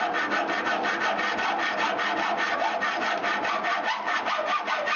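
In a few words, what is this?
hacksaw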